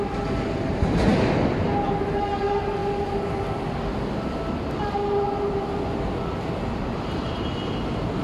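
Diesel-electric locomotive DEL 921 sounding its horn in three blasts as it approaches: a short one at the start, a longer one of about a second, and a shorter one, over a steady rumbling background. A brief burst of noise comes about a second in.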